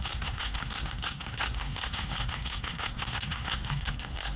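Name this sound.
speed loader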